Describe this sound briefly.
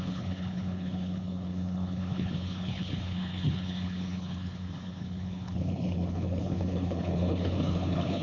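Kubota DC-70 rice combine harvester's diesel engine running steadily under load while it cuts and threshes rice, with irregular short thumps and knocks over the steady hum.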